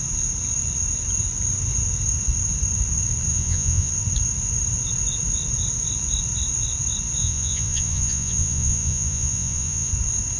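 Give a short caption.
Night insect chorus.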